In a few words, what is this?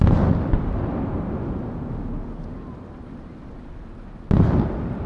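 fireworks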